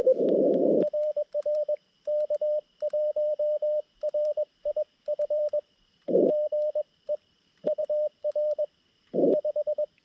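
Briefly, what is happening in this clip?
Morse code from a Xiegu G90 transceiver: first the noisy band with a crowded pileup of CW signals.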